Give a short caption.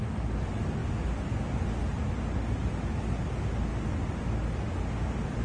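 Steady outdoor city din: an even, loud rumble with hiss over it.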